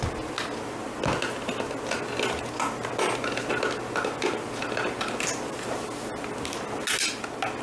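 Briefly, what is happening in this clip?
Umbrella cockatoo chewing and prying at hard plastic toy pieces with its beak.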